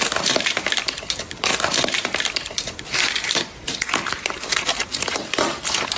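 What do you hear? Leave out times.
Slime being pressed and squeezed by hand: dense crackling and popping with many sharp clicks, changing character at several cuts between clips.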